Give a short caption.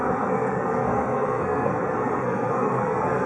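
Steady road and engine noise heard from inside a moving car's cabin.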